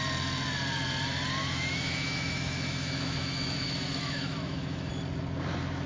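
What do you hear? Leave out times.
Electric fishing reel's motor whining as it winds a hairtail rig up from depth, its pitch sagging and recovering as the load on the line changes.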